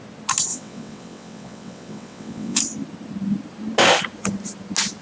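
A handful of sharp computer-mouse clicks, about six spread through, the loudest about four seconds in, over a faint low hum.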